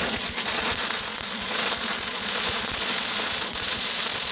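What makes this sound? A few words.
welder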